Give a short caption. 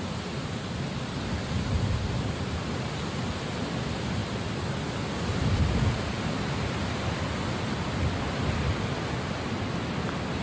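A steady rushing hiss with some low rumble underneath, like an outdoor soundscape recording.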